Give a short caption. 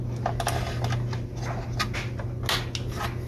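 Scattered small clicks and scrapes of a small screwdriver prying at the hard plastic cover and parts of an Epson XP-340 inkjet printer.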